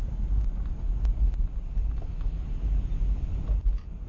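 Vehicle driving, heard from inside the cab: a steady low rumble of road and engine noise, with a few faint clicks.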